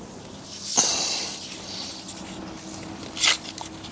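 Plastic side shroud of a Yamaha XSR900 being worked loose from its clips by hand: a sharp click about a second in and a short scrape at about three and a half seconds.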